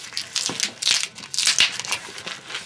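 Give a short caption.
A black 160 latex modelling balloon rubbing between the hands as it is twisted into pinch twists.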